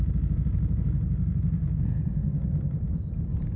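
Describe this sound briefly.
Kawasaki Vulcan motorcycle engine running steadily under way, heard from the bike itself with wind rush over the microphone. Its level dips briefly a few times.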